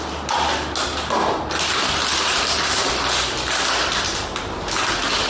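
Small plastic toy figures, their parts and their packaging being handled: rustling and crinkling, with light taps and clicks several times throughout.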